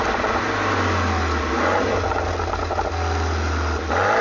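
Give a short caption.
BMW 428i Gran Coupe's 2.0-litre turbocharged four-cylinder running through an M Performance exhaust, heard at the tailpipes while driving.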